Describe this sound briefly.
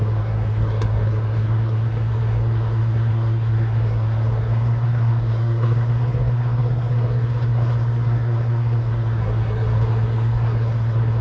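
Peterbilt 379 semi truck's diesel engine running steadily.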